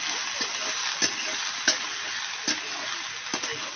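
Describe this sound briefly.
Potato sticks and egg frying in a wok.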